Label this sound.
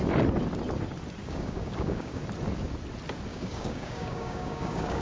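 wind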